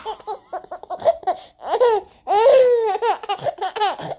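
Baby laughing in quick short bursts, with a couple of longer, drawn-out high-pitched laughs about two to three seconds in.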